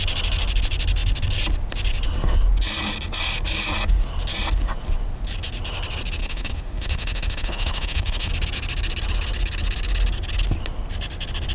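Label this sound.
coloring on paper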